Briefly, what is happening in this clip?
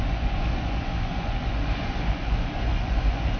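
Steady low electrical and fan hum from a desktop computer and its power inverter running, with a few short clicks.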